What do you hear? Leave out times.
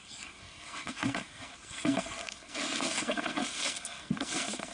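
Handling noises of a plastic basin and a plastic bag.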